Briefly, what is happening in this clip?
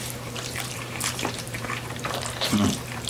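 Close-up mouth sounds of a person chewing a mouthful of cheesy spaghetti: soft wet smacks and clicks scattered through.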